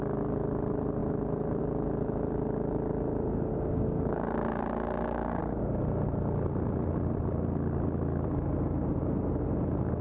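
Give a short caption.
Triumph Thunderbird motorcycle engine running steadily at highway cruising speed, with wind rushing past the camera.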